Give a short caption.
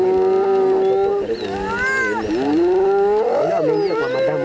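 Spotted hyenas calling around a lion kill: several drawn-out calls that rise in pitch and overlap.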